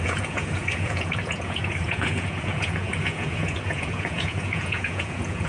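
Hot oil sizzling with many small crackles as a puffed bhatura deep-fries in an aluminium kadhai on high flame.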